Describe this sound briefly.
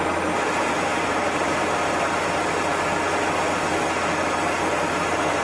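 High-pressure water jetting: a reciprocating plunger pump running steadily under the hiss of a water jet driven through a rotating pipe-cleaning nozzle inside a pipe.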